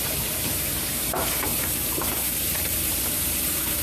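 Steady hiss from a pot of porridge heating on the stove towards a boil, with a sharp knock about a second in and a couple of fainter clicks just after.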